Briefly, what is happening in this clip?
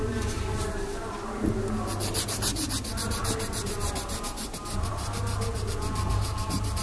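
Coloured pencil shading on paper: a faint, steady scratching of the lead rubbing over the sheet.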